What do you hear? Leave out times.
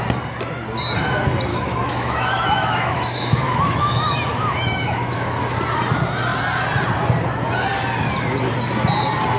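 Busy volleyball hall: many overlapping voices of players and spectators. Scattered sharp thuds of volleyballs being hit and bounced come from the courts, with short high chirps from time to time.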